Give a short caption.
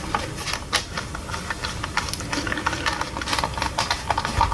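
Plastic toy casing parts and a small screwdriver handled during reassembly, making scattered, irregular clicks and light knocks over a low steady background.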